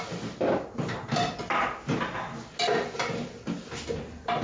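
Wooden spoon stirring a sauté of onion, bell pepper and tomato in oil in an aluminium pressure cooker pot, with irregular scrapes and sharp knocks of spoon against metal, several clatters a second apart.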